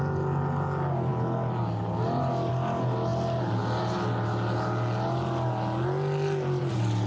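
Two jet drag boats, a Cummins 12-valve diesel and a big-block Chevy, racing at full throttle. The engines run loud and steady, their pitch wavering as they pull.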